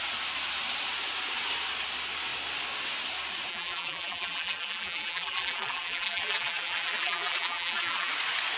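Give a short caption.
Model train running on the layout's track: a steady hissing rattle of wheels and motor.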